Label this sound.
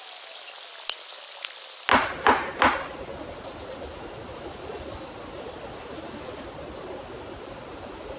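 insects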